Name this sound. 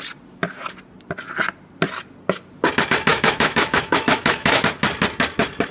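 spoon scraping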